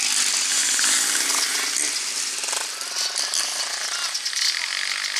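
Off-road motorcycle engines buzzing on a snow race course, the nearest bike fading gradually as it rides away.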